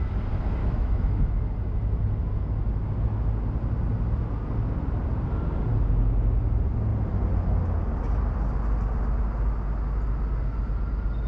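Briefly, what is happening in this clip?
Car driving in city traffic: a steady low rumble of engine and tyres on the road.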